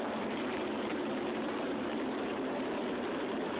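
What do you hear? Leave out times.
Light sport aircraft's engine and propeller running at takeoff power, a loud steady drone heard from inside the cabin through the takeoff roll and climb-out.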